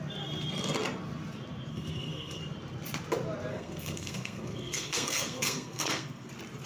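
Box cutter slicing through plastic shrink wrap on a stack of cartons, the film crinkling and rustling, with sharp snaps of plastic about four and a half and five and a half seconds in.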